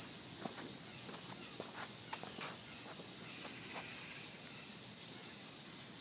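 Steady, high-pitched chirring of an insect chorus, with a few faint ticks and scuffs underneath.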